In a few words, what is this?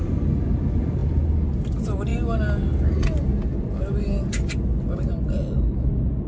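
car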